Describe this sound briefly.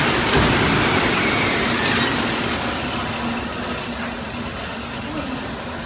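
A 1 kg engine-compartment fire suppression unit goes off to put out an engine fire.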